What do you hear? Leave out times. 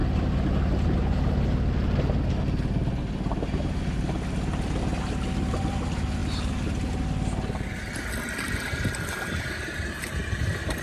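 A small boat under way.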